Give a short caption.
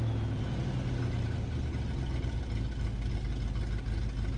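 Ford 460 big-block V8 in a 1950s Dodge M37 military truck.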